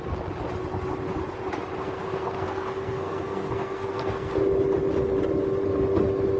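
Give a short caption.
Outboard motor driving a small aluminum jon boat at a steady cruising speed: a constant hum, with wind and water rushing past.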